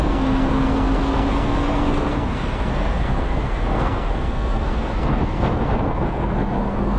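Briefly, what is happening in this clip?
Engine of a 2023 BMW M2, its twin-turbo inline-six heard from inside the cabin during a hard lap. Its pitch climbs under acceleration and falls on braking and gear changes.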